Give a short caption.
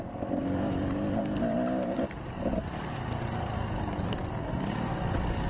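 Kawasaki KDX220R's two-stroke single-cylinder engine under way, the revs rising again and again as the rider accelerates up through the gears and easing off between pulls.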